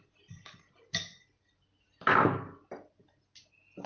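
A handful of short knocks and thuds on a tabletop as puff-pastry dough is handled and folded and a rolling pin is put down, the loudest knock a little past halfway.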